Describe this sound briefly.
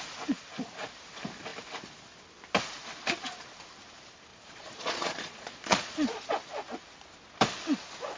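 A hand blade chopping into a banana plant's fibrous stalk to cut down a bunch.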